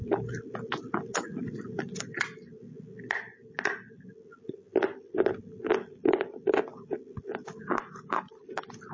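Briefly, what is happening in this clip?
Dry baked clay pieces being bitten and chewed close to the microphone.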